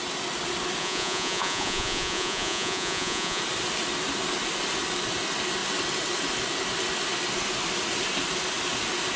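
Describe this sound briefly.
Steady sizzling hiss of chopped mushrooms, walnuts, onion and garlic frying in olive oil in an enamelled pot on an induction cooktop, with light scrapes of a spatula.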